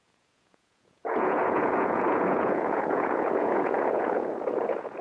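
Saturn IB first stage with its eight H-1 rocket engines firing in a static test: after about a second of silence a loud rocket roar starts suddenly, holds steady, and falls off gradually over the last couple of seconds.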